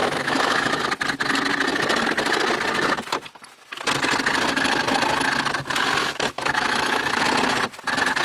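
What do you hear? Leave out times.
Power tool grinding a wooden hammer handle blank held in a vise.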